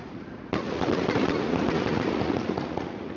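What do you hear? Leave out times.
Many fireworks going off at once.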